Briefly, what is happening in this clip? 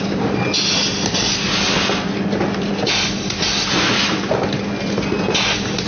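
Assembly-line workshop noise.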